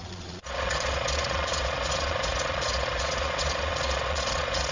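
Film projector running: a rapid, even mechanical clatter with a low thump on every beat, starting abruptly about half a second in.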